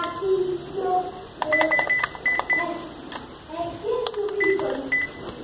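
NEC e616V flip phone's keypad: short high key beeps and button clicks as its menu is scrolled, in a cluster about one and a half seconds in and again about four and a half seconds in. Faint voices murmur underneath.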